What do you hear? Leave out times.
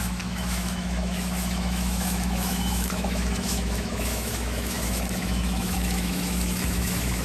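Boat engine idling: a steady low hum, with a few light knocks.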